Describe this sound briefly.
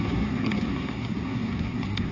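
Supermoto motorcycle engine running at a steady cruise.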